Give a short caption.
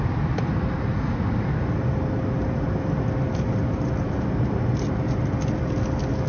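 Steady low rumble of a moving vehicle heard from inside, with a faint steady tone running through it.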